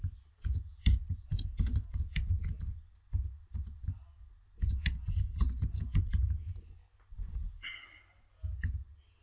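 Computer keyboard typing in quick runs of keystrokes, with a pause about a third of the way through and only a few scattered clicks near the end.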